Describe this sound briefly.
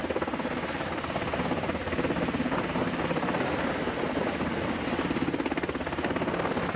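Helicopter overhead, its rotor and engines running loud and steady: a fast rotor chop under a dense rush of noise.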